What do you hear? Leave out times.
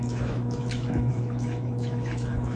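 Wet chewing and mouth sounds of people eating creamy pasta, with scattered light clicks of forks, over a steady low hum.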